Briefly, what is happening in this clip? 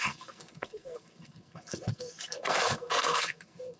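Gloved hands handling and opening a box of trading-card packs: sharp clicks of cardboard and packaging, with bursts of crinkling plastic wrap and foil packs.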